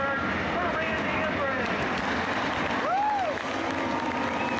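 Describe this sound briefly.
Hobby stock race cars running on a dirt oval, a steady engine noise under the voices of people in the grandstand.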